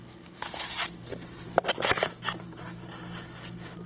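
Rustling and scraping handling noise with a few sharp clicks about two seconds in, as a handheld camera is moved, over a steady low hum.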